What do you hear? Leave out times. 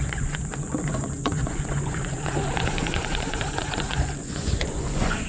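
Outdoor river ambience: a steady high insect drone over a low steady hum.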